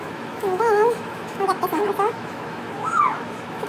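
A dog whining: several short, wavering whimpers, the last one near the end rising and falling.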